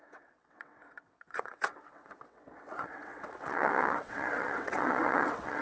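A few sharp clicks, then loud scraping and rustling from about two and a half seconds in as a paintball player moves through wooden cover with his marker. The noise comes in uneven surges.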